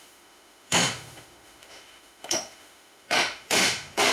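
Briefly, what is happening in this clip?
Small nails being hammered through wet goat-skin rawhide into the wooden rim of a bodhrán: about seven sharp taps.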